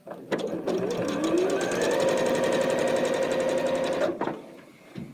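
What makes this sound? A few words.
sewing machine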